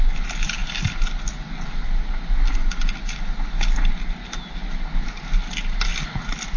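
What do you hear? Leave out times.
Scattered small clicks and a light metallic rattle as a lure and its hook are worked out of a hand-held striped bass's mouth.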